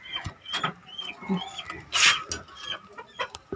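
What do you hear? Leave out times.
Budgerigars giving scattered short chirps and squawks.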